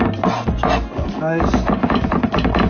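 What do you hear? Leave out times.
Fresh rosemary being chopped fine with a steel cleaver on a wooden cutting board.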